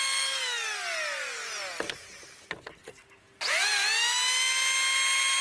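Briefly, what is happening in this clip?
Handheld electric grinder running with a steady high whine as it smooths the edge of a cut sheet-metal disc.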